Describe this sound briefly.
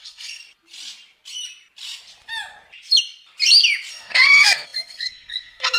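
Macaws calling.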